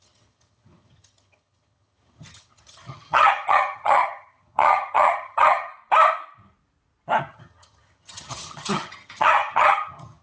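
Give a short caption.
West Highland White Terrier barking in play.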